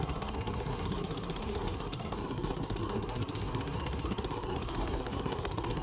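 A fishing launch's diesel engine running steadily and loudly at close range, a fast, even knocking clatter.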